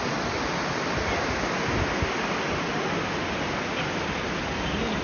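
Steady rushing noise of wind and the moving cruise ship's wake water, heard from the open deck, with wind buffeting the microphone.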